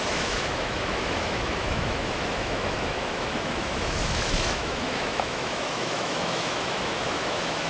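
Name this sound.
powerboat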